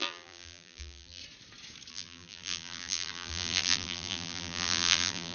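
Long strands of dry vermicelli being snapped and crushed by hand into a wok: a dense, irregular crackling that grows louder in the second half.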